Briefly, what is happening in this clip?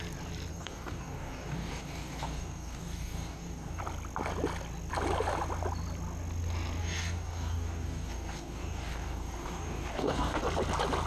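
A hooked carp splashing and thrashing at the surface close to the bank as it is played in on a rod.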